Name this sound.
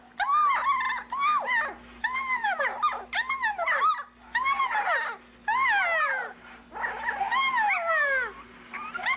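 puppy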